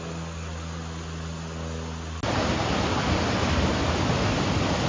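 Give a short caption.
Water rushing through the opened paddles of a lock's top gate as the lock chamber fills.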